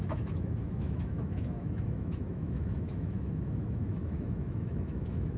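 Airliner cabin noise in cruise flight: a steady low rumble of jet engines and airflow.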